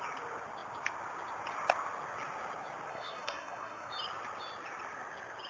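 Outdoor pasture ambience: a steady hiss with faint, short, high bird chirps now and then, and three sharp clicks, the loudest about one and a half seconds in. Near the end a steady chord of low tones begins.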